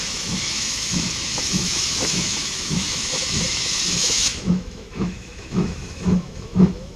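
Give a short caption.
Steam locomotive pulling away.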